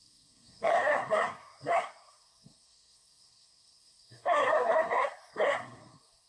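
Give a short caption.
Young Jindo-mix puppy barking in sharp runs of two to several barks.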